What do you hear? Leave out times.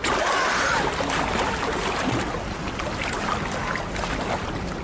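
Muffled quiet while the GoPro sits at the waterline in a muddy pit.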